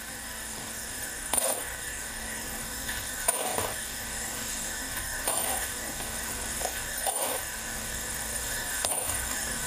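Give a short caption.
A Giraud power case trimmer's motor runs steadily with a constant hum.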